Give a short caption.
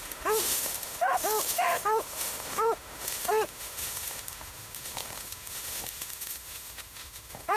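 A brace of beagles baying in full cry on a trail. There is a rapid run of short chop barks mixed with longer drawn-out bawls.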